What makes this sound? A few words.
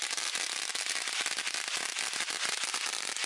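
firecracker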